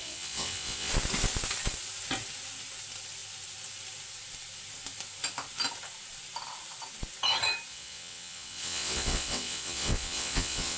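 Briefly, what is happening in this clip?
Chopped onions and ginger sizzling in hot oil in a stainless steel wok, with a metal spatula scraping and clicking against the pan as they are stirred.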